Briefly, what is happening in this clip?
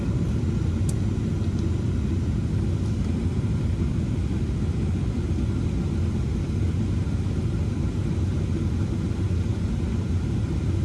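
Steady low rumble of engines and airflow inside the cabin of a Boeing 777-300 on approach, heard at a window seat over the wing.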